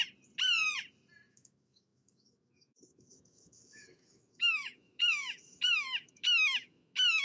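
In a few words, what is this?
hawk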